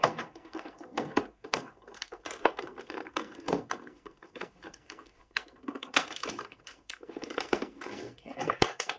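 Stiff clear plastic packaging tray crackling, clicking and thunking irregularly as hands flex and press it, with a sharper knock near the end.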